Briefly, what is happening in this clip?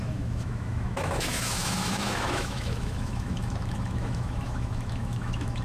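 Rice-washing machine dumping a load of washed rice and water from its hopper into a mesh-lined pot.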